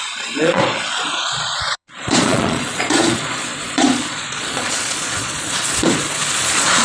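Fern greens sizzling as they stir-fry in an aluminium wok, a metal spatula scraping through them and knocking sharply against the pan about five times. The sound cuts out completely for a moment about one and a half seconds in.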